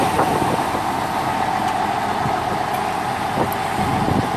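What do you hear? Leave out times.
Slovenian Railways regional passenger train standing at the platform after arriving, idling with a steady mechanical hum and a constant mid-pitched tone.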